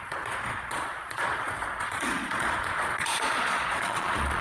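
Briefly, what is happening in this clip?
Table tennis balls clicking in quick succession: a multiball drill with balls fed one after another and struck back with rubber-faced bats, bouncing on a Donic table.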